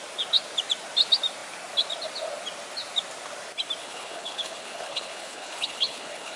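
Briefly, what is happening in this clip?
Young chicks peeping.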